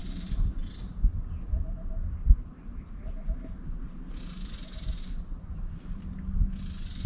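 Forest insects buzzing in swells of about a second each, three times, with a faint animal call of three quick low notes repeated four times. Scattered low thumps and one sharper knock under the calls.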